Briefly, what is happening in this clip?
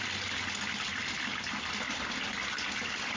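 Steady rush of running, splashing water in a goldfish pond, continuous and even, with a couple of brief ticks.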